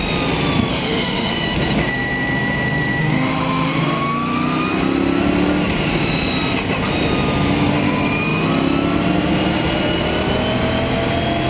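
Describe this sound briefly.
Lotus Esprit's twin-turbo V8 racing engine under hard load. Its pitch climbs through the revs and drops away again several times as the car accelerates and slows for corners.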